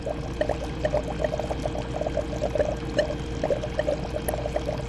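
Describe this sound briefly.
Fish tank water bubbling and trickling without a break, over a steady low hum.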